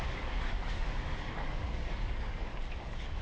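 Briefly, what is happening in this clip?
4x4 engine running at low speed while the vehicle crawls along a rutted, muddy dirt trail: a steady low rumble with tyre and trail noise and a few short knocks.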